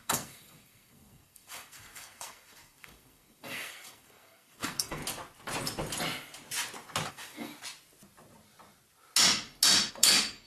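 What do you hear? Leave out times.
A hammer beating on the handle of a wrench, metal on metal, to drive a seized bolt on a truck camper's roof-lift mount; the bolt is wedged because the frame around it is deformed. Scattered clanks of the tools come first.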